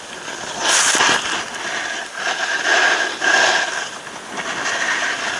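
Skis carving on groomed snow: a hissing scrape of the edges that swells and fades with each turn, loudest in a short burst about a second in.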